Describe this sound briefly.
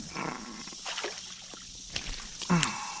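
Water splashing and sloshing as a small hooked fish thrashes at the surface and is scooped into a landing net beside a kayak, with scattered sharp clicks and knocks.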